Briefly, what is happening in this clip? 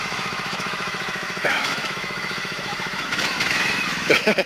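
Small petrol engine of a ride-on vehicle running, its pitch rising and falling as the throttle changes.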